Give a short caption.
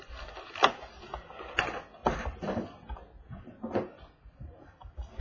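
Foil-wrapped trading card packs being pulled from a cardboard hobby box and stacked, giving irregular crinkling, rustling and light taps.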